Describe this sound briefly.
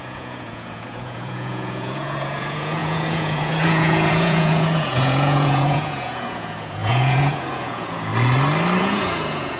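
An off-road 4x4's engine revved hard under load, its pitch swinging up and down again and again as the throttle is worked.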